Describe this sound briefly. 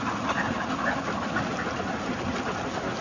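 Steady rapid panting of hard-run animals, a flock of sheep and the Australian Cattle Dog driving them, over a dense rustling haze.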